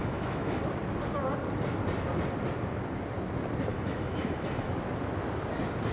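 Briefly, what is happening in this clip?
Steady urban field recording.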